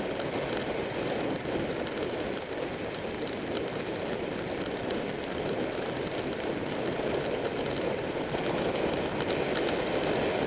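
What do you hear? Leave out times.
Steady rush of wind over the microphone of a camera mounted on a motorcycle riding at speed, with the bike's engine and tyre noise blended underneath.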